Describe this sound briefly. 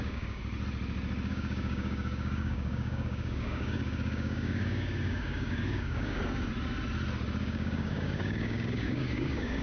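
Honda Africa Twin's 998 cc parallel-twin engine pulling along a rough dirt track, its pitch rising and falling with the throttle, with a few knocks from the bumps.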